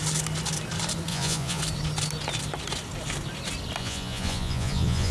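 A horse's hooves beating on the sand footing of a dressage arena at a working trot, a run of soft thuds and ticks over a steady low hum. A low rumble of wind on the microphone builds near the end.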